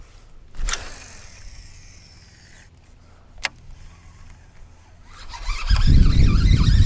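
Baitcasting fishing reel: a click, then a faint high whir that falls in pitch for about two seconds as the spool spins, and another click. Near the end, loud rumbling handling noise as the rod is swung up.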